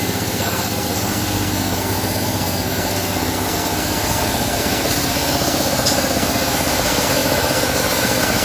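A VST Shakti MT 270 compact tractor's diesel engine running steadily at low revs as the tractor creeps past close by.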